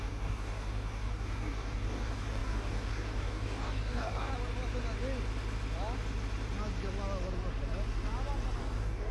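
Heavy construction machinery's diesel engine running steadily, a low drone with a fast, even throb, as it works to lift and set a precast concrete box.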